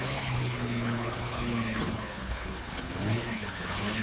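2012 Peugeot 207's engine pulling the car slowly up a car-transporter ramp, running steadily and then revved up and back down about three seconds in.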